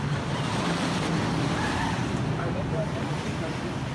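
A wooden roller coaster train running along its track: a rumbling roar that swells about a second in and then eases slightly.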